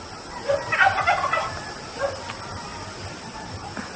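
Domestic fowl calling: a quick jumble of short calls about a second in, then a couple of fainter single calls.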